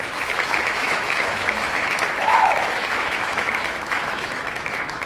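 Crowd applause, a dense patter of many hands clapping, starting abruptly, swelling to its loudest about halfway through and slowly fading toward the end.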